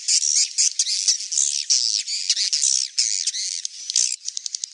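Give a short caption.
A flock of swiftlets calling: dense, high-pitched twittering chirps.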